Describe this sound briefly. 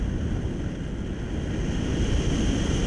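Airflow buffeting an action camera's microphone during a tandem paraglider flight.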